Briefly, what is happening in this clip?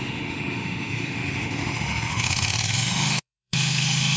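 Small engines of mud-bogging lawn tractors and ATVs running together, the pitch rising and falling as the throttle changes while a mower churns through muddy water.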